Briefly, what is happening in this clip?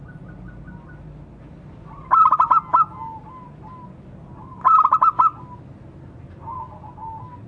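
Zebra dove (perkutut) cooing.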